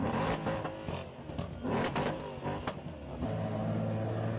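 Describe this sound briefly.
A run of supercar engine clips. First a pair of Ferrari FXX K track cars accelerate with rising engine notes.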